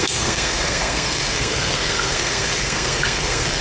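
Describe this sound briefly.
Seafood and sweetfish grilling on a wire mesh over a charcoal fire: a steady sizzle.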